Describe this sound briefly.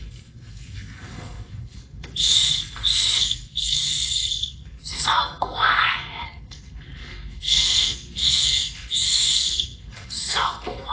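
A woman whispering: a string of about eight short, hushed, hissing bursts of breath.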